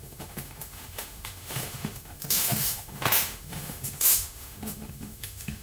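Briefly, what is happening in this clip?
Scissors snipping the elastics that hold a toy shield to a plastic packaging tray, with the plastic crinkling and knocking as it is handled. The snips and crinkles come irregularly.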